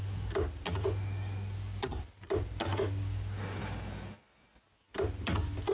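Computer keyboard keystrokes and clicks, scattered and soft, over a faint steady low hum, as a hex colour code is typed in. The sound cuts out completely for under a second just after the middle.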